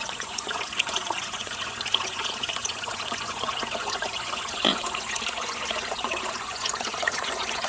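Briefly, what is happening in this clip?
Small rocky stream running, water pouring in a little cascade over rocks into a shallow pool: a steady splashing trickle.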